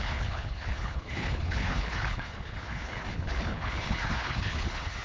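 Wind buffeting the microphone while skis hiss and scrape over rough, tracked snow, with a few short scrapes and knocks as they ride over bumps.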